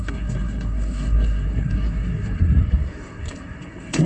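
A person drinking water from a bottle, with faint swallowing and mouth sounds over a low steady rumble, and a brief low thump about two and a half seconds in.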